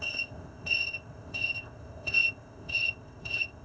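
Short high-pitched chirps repeating at a steady pace, about three every two seconds, over a faint low hum.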